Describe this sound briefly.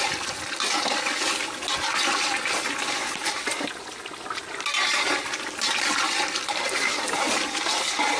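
Water sloshing and trickling, with scattered small clicks and clatter.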